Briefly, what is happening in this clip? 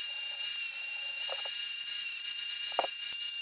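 Belt grinder running, a steady high-pitched whine over a hiss, as a steel knife blade is ground against the belt.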